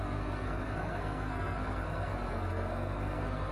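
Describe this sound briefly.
Truck engine running steadily, a continuous low hum with no change in pitch.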